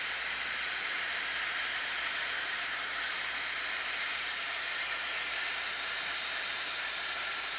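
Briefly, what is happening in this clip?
AB 1070 vacuum blast machine running with a steady hum and whine.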